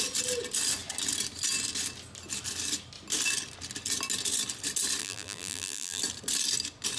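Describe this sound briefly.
Loose plastic Lego pieces clattering and clinking against a ceramic bowl as a hand rummages through them, in repeated bursts.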